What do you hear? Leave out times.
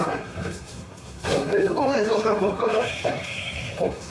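People talking over a stone pestle crushing and grinding nuts with salt in a volcanic-stone molcajete.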